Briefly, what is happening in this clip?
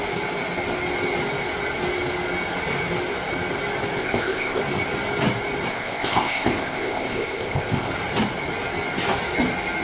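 Automatic shrink-wrapping machine for bottled-water packs running.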